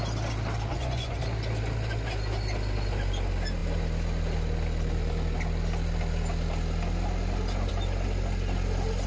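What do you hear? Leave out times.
Diesel engine of a Komatsu D20P crawler bulldozer running steadily at work.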